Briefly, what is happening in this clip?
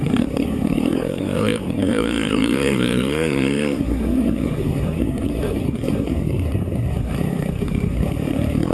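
Motocross dirt bike engine revving hard and repeatedly rising and falling in pitch as the rider accelerates, shifts and backs off around the track, heard close up from the rider's seat.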